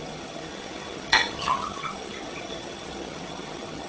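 A single sharp glass clink about one and a half seconds in, a glass milk carafe against a drinking glass, followed shortly by a soft short sound; otherwise only quiet room tone.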